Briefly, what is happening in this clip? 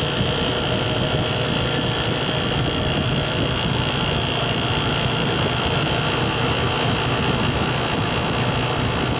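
Beer bottle cooler's condensing unit running: the condenser fan blowing air over the coil, with the new 1/2 hp R-134a hermetic compressor running beneath it, a steady rush with a constant hum. It runs normally: the new compressor draws 8.8 A against a rated 9.5 A.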